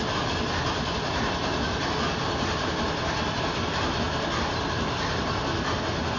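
Belt-driven overhead line-shaft machinery in a railroad machine shop running with a steady mechanical rattle.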